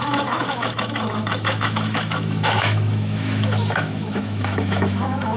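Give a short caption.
Steel bar clamps being set on a wooden frame: sharp metal clicks and knocks as the jaws are slid along the bars and tightened.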